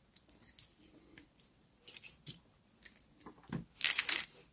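Plastic Lego bricks clicking and knocking as they are pulled apart and put down on a table, with a short, louder clatter of pieces about four seconds in.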